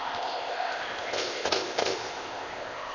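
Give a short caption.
Sports hall ambience: background voices chattering throughout.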